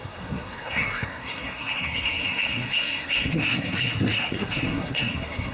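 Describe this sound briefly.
Birds on the tidal mudflats calling.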